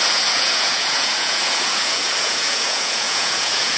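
Small tiered cascade of water spilling down stepped rock ledges into a pool, a steady, even rush of falling water.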